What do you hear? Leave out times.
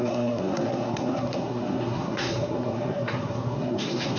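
A steady hum, with a few faint ticks and crinkles scattered through it from a thick strip of clear protective film being peeled off a car's body panel and handled.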